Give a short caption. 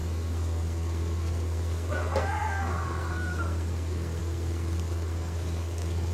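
Chicken curry simmering in a pot with faint bubbling under a steady low hum.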